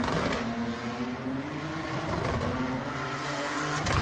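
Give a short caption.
An SUV's engine revving hard, its pitch rising and falling again and again, over the rush and squeal of spinning tyres as it drifts in tight donuts on pavement.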